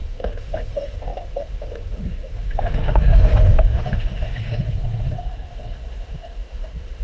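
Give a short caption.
Sound picked up by an underwater camera: a steady low rumble of water around the housing.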